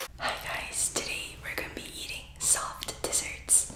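Women whispering close to the microphone, with the hiss of the consonants standing out, over a faint low hum.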